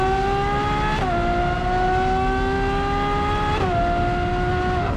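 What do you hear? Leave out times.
Ferrari 812 GTS's 6.5-litre V12, fitted with a Novitec exhaust, heard from the open cockpit. It drones steadily at part throttle with a slowly rising pitch.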